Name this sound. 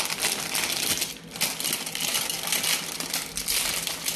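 plastic bag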